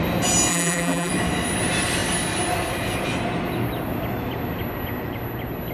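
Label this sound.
freight train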